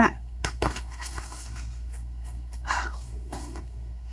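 Cardboard album packaging and photocards being handled: a few short rustles and soft knocks over a faint steady low hum.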